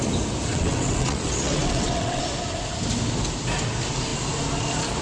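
Bumper car rolling across the arena floor: a steady rumble with a few short knocks.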